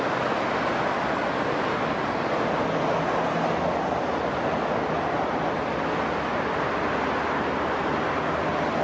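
Steady, even rushing noise with no distinct events, joined about three seconds in by a faint low engine-like hum.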